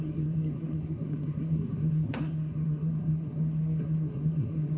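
A steady, low electric-motor hum, like a kitchen fan running, with one sharp click about two seconds in.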